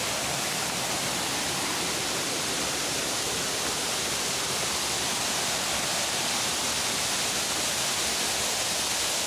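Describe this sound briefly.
Rushing water of a fast creek tumbling over rocks.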